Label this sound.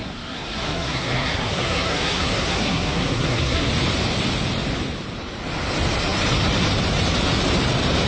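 ocean waves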